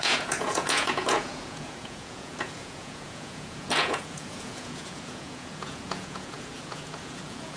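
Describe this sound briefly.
Pen on a spiral notebook on a wooden desk.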